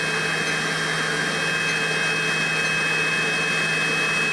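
Steady whirring noise with a low hum and a few constant high-pitched whines from a power pack's built-in inverter running under a load of about 294 watts.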